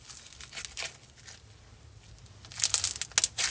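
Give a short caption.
Crunchy slime, clear slime mixed with micro foam beads, being squished and worked by hand.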